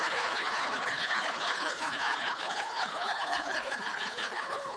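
Studio audience laughing: a long, steady wave of laughter from a large crowd that eases off a little near the end.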